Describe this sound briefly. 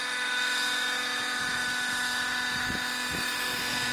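Electric motor and propeller of a Ripmax Spitfire 600 EP radio-controlled model plane, whining steadily in flight.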